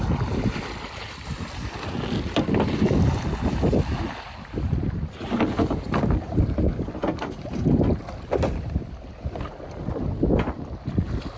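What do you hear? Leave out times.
Water splashing as a bamboo pole is worked as a paddle through choppy sea, with wind buffeting the microphone.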